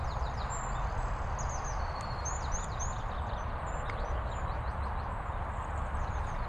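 Songbirds singing in the trees: many quick, high chirps and short downward-sweeping whistles, over a steady low outdoor rumble.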